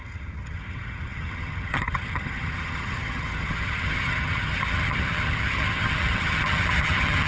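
Wind rushing over the camera microphone and a snowboard sliding and scraping over snow, growing gradually louder through the run. A couple of sharp knocks come about one and a half seconds in.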